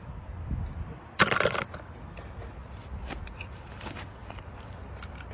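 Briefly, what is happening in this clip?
A hand rummaging through a wet mesh pool skimmer net.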